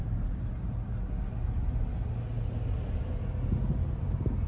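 Steady low rumble of a moving car's road and engine noise, heard from inside the car's cabin.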